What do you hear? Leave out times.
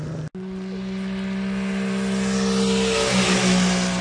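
Rally car engines accelerating hard past the microphone, one car after another, in several short takes that cut off abruptly. Each engine note climbs in pitch and drops back at gear changes or lifts.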